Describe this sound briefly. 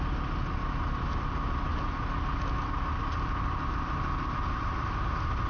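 2016 Dodge Grand Caravan's 3.6-litre V6 idling steadily, heard from outside the van.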